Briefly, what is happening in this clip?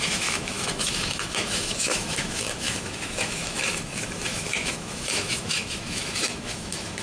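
Hands rummaging through small packaging and paper: irregular rustling and crinkling with sharp clicks.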